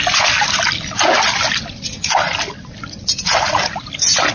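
Shallow lake water splashing and sloshing as long fishing-rod sections are swished through it at the bank, in short bursts about once a second.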